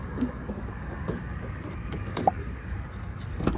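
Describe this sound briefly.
Irregular clicks and knocks of closing up a van after refuelling: the fuel filler flap being handled and shut and the van being got into.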